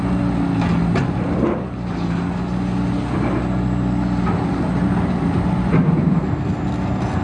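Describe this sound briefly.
Diesel engine of a heavy demolition excavator running steadily under load, with scattered cracks and knocks of reinforced concrete being crushed by its demolition shear.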